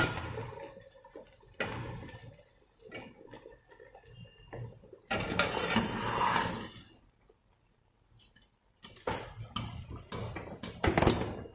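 Wire spider strainer scooping parboiled basmati rice out of a pot of boiling water, the water splashing and draining back through the mesh, with a few light knocks of the metal strainer against the pots.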